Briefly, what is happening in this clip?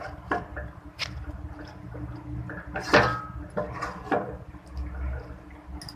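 A spatula stirring wet chopped cabbage and potatoes in a nonstick kadhai, making irregular scrapes and light knocks against the pan.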